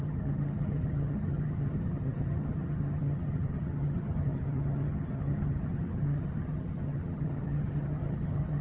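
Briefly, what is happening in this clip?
Steady low rumble of ship engines as a harbour tugboat alongside pushes a large car ferry round during its departure, heard from the ferry's open deck.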